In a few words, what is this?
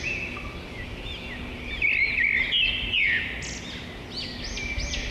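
bird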